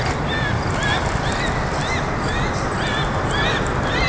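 A waterbird calling over and over, short calls that rise and fall in pitch, about two or three a second, over a steady low background. They sound like the calls of a parent bird over its young, which the anglers put down to a pike or a fox threatening the brood.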